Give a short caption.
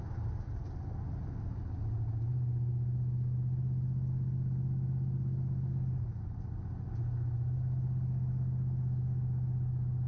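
Vehicle cruising at highway speed: a steady low engine drone over tyre and road noise.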